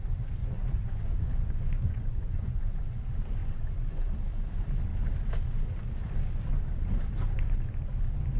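Maruti Suzuki Ignis heard from inside the cabin, driving in second gear on a rough wet road: a steady low rumble of engine and tyres, with a few faint ticks.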